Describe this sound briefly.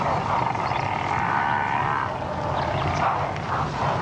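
Herd of African buffalo grunting and calling as it charges after lions, a dense unbroken din.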